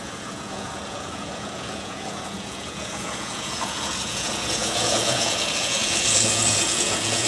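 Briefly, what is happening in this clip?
HO-scale Tenshodo brass Southern Pacific 4-6-2 model steam locomotive running along the track, with the steady whirr of its small electric motor and gearing.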